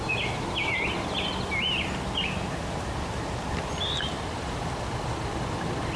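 A songbird singing a quick run of about five short, wavering whistled notes, then a single note twice more. Under it is faint, steady background noise.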